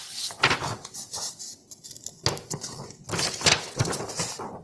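A sheet of copy paper rustling and being sliced by a sharp, new Henckels Elan prep knife in a paper-cut sharpness test. The sound is irregular scratchy rustling with a few louder strokes.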